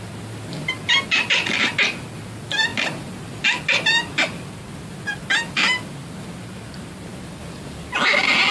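Tortoiseshell cat at a window chattering: four quick clusters of rapid short chirps, then one longer chirping meow near the end.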